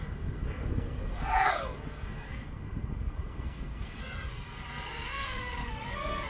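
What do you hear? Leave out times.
Brushless motors of a micro 113 mm quadcopter (Racerstar 1306 motors on a 3S battery) whining, the pitch wavering up and down with the throttle.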